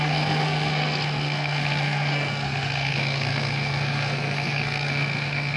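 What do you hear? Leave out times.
A New Holland 640 tractor's diesel engine runs under steady load, driving a thresher through its power take-off, with the thresher's drum and blower going continuously.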